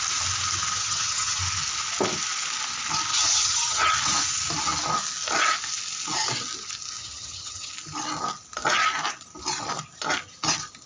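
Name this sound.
dal sizzling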